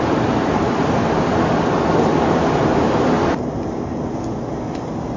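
Steady rushing outdoor noise, like wind on the microphone or distant traffic, which drops abruptly a little past halfway to a quieter, steady background hiss with a few faint ticks.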